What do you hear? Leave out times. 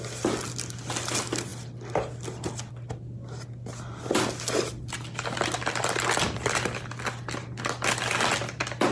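Packaging crinkling and rustling in irregular crackles as it is handled and pressed, being forced shut because it won't close.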